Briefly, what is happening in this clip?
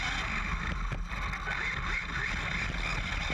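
Onboard sound of a Traxxas Slash 4x4 RC short-course truck driving hard over dirt and gravel: a continuous loud mix of electric motor and drivetrain whine rising and falling with speed, tyres crunching and skidding on gravel, and a low rattling rumble through the mount.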